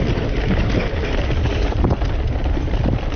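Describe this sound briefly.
Wind buffeting the microphone of a camera riding along on a mountain bike, a steady deep rumble, with frequent small clicks and rattles from the bike over rough ground.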